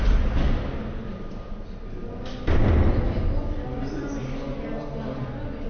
L'Hocaille, Ottignies-Louvain-la-Neuve, Belgique - Socrate audience
In the corridors, a small time before the courses.
Ottignies-Louvain-la-Neuve, Belgium